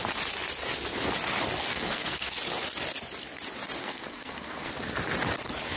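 Irregular rustling and crackling of leaves and twigs as someone pushes through dense forest undergrowth, with sharper snaps about two and a half and three and a half seconds in.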